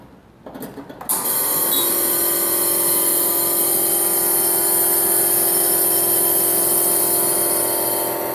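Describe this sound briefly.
Commercial three-group espresso machine brewing: a few clunks as a portafilter is locked into a group head.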